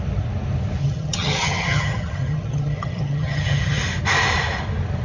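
A girl breathing close to the microphone: two audible breaths or sighs, one about a second in and another around three and a half seconds in, over a steady low background hum.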